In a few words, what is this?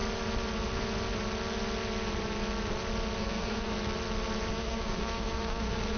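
drone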